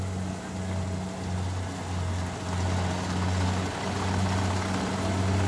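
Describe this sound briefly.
Kubota rice combine harvester's diesel engine running under load as it cuts and threshes rice.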